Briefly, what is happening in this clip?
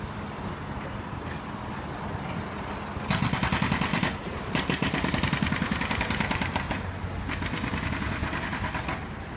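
Street traffic hum.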